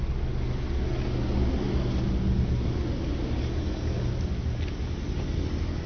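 An engine idling steadily, a low, even drone.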